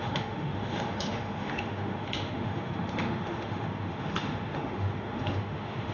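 A spoon stirring yogurt-coated boiled chickpeas and potatoes in a glass bowl: wet squishing, with several light clicks of the spoon against the glass.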